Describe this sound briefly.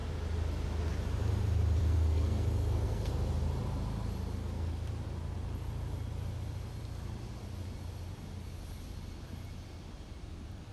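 A motor vehicle passing close by.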